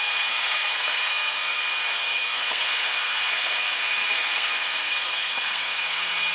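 Vacuum cleaner running steadily, a high motor whine over the rush of air, sucking the built-up dust out of a stripped-down vacuum's cyclone assembly. It switches off near the end and the whine falls as the motor spins down.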